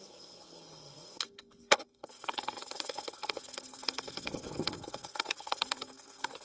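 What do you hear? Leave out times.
A small wire brush and a hand scraper scrubbing rust off an old steel axe head, in short clips of rasping strokes, broken by abrupt cuts and sharp clicks.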